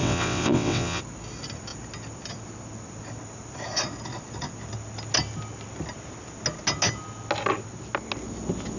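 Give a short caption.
Scattered metal clicks and clinks of locking pliers and hand tools on the rusty parts of a Manley mechanical floor jack being taken apart.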